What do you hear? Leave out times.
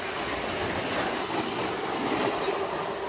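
A model Pacific steam locomotive and its train run past at speed on the layout track, a steady rolling rumble of wheels on rail with a faint hum and hiss.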